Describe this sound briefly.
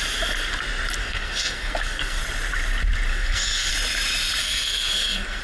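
Scuba diver breathing through a regulator underwater.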